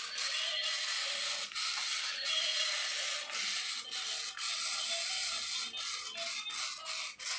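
Battery-powered walking toy horse running: its small motor and plastic gears give a steady clattering, ratcheting whir with many brief dips.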